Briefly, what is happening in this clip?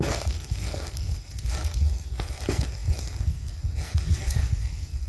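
Open wood fire crackling and popping under chicken roasting on bamboo spits, with scattered sharp clicks and rustles over a low rumble.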